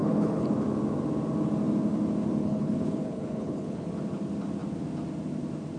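Violin and grand piano holding a final chord that rings out and slowly fades away.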